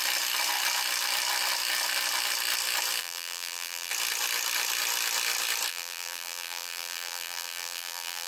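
Milwaukee M12 standard (hammer-and-anvil, non-hydraulic) impact driver hammering continuously under load as it bores a 3/4-inch speed-bore spade bit into a wooden beam on speed 3: a loud, steady, rapid impacting rattle.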